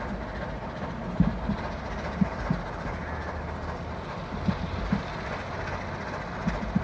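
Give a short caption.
Baldwin diesel switcher locomotive running as it moves along the track.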